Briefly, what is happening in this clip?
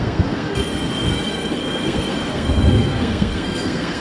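Fast-moving whitewater rushing and churning around a kayak, with wind buffeting the microphone.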